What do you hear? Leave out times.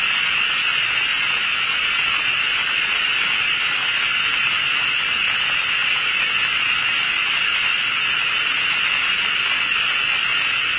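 Steady, even background hiss, strongest in a high band; no distinct events.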